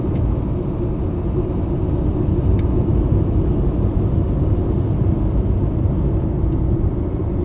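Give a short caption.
Car driving along a narrow asphalt road at about 55 to 65 km/h, heard from inside the cabin: a steady low rumble of tyres and engine, with a few faint ticks.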